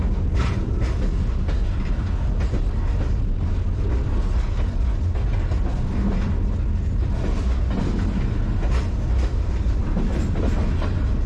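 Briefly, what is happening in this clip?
Freight train running, heard from aboard one of its cars: a steady, loud low rumble and rattle, with wheels clicking irregularly over rail joints.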